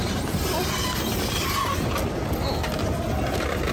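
Airport baggage carousel running: a steady low mechanical rumble, with faint distant voices in the hall.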